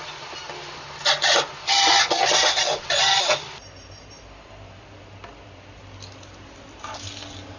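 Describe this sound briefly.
Cordless drill driving screws into laminated particleboard in repeated short bursts.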